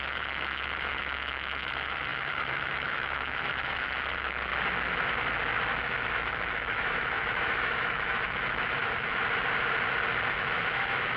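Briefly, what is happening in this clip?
Light aircraft's piston engine and propeller running steadily in flight, heard from inside the cockpit as a loud, even drone with rushing air.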